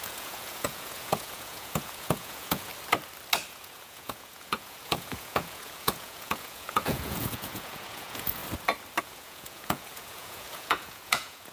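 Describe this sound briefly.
Dry wood being chopped with a blade.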